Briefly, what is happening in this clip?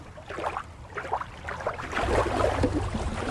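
Water lapping and splashing in the shallows.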